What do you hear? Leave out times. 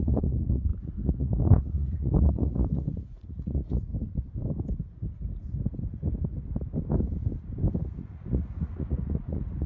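Wind buffeting the microphone.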